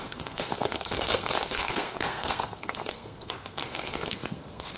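Silver metallised anti-static bag crinkling and crackling as hands open and handle it to get at a small circuit board. The crinkles are dense at first and thin out toward the end.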